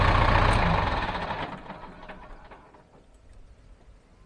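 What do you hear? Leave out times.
Kubota tractor's diesel engine running while the front-end loader is worked.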